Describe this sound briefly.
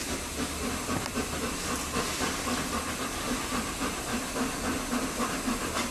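Sun bears panting hard while lying down, worn out after a long play fight. A few short scuffs and clicks break through.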